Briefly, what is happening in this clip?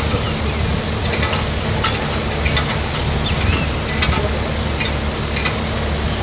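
Engine of a boom lift running steadily as a low hum, with faint high chirps and scattered light clicks above it.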